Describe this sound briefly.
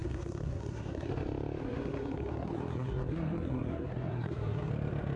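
Performance mini bike's small engine running under way, its note rising and falling again and again as the throttle is worked, with steady wind noise on the microphone.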